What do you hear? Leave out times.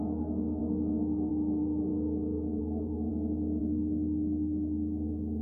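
A 90 cm Tibetan gong ringing on from an earlier stroke.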